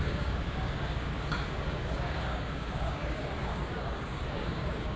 蔡家沙茶羊肉, Datong Dist., Taipei City - Outside the restaurant
Outside the restaurant, Traffic sound, Wash the dishes